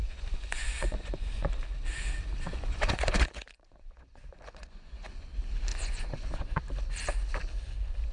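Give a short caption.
Ocean water rushing and splashing close to the microphone over a heavy low rumble.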